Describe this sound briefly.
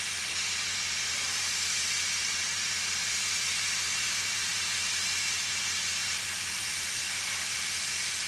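Garratt steam locomotive hissing steadily with no exhaust beats, over a low hum.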